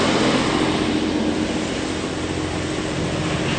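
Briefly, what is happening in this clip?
Diesel engines of a DB class 614 multiple unit running at full power as the train accelerates away, a steady drone that fades gradually as it moves off into a tunnel.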